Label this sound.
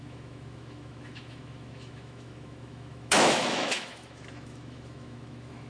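rifle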